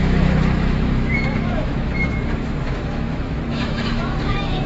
Kangle Rd., Yilan City - Selling vegetables sound
Rainy Day, At the crossroads, There are three vegetable vendors selling their voice, Traffic Noise, Binaural recordings, Zoom H4n+ Soundman OKM II